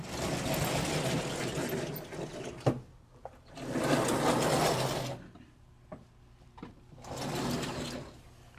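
Vertically sliding blackboard panels running along their tracks in three runs of rumbling noise, the first about two and a half seconds long and the others shorter. There is a sharp knock about two and a half seconds in.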